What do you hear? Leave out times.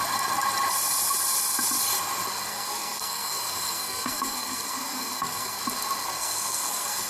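Scuba diver breathing through a regulator underwater.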